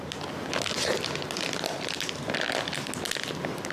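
A plastic snack packet crinkling as it is handled and torn open: a run of irregular sharp crackles.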